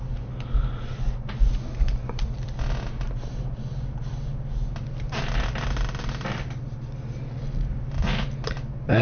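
Stylus scratching and tapping on a drawing tablet in short strokes, over a steady low electrical hum. Near the end comes a louder pitched hum lasting about a second.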